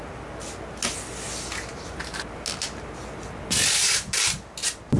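Packing tape pulled off the roll in two short rips about three and a half seconds in, after a quiet stretch with a light tap. Just before the end, a sudden loud low rumble sets in.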